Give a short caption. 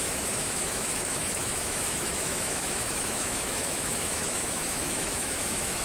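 Heavy rain falling steadily: a dense, even hiss with no single drops standing out and no change in strength, topped by a steady high hiss.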